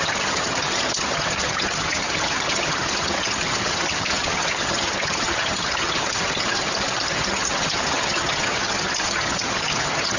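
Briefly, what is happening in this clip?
Steady rain falling into a puddle: a constant hiss thick with many sharp individual drop splashes.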